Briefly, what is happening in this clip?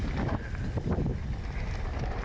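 Wind buffeting the microphone of a camera on a mountain bike riding fast down a dirt track, with tyre rumble on the dirt and repeated knocks and rattles from the bike over bumps.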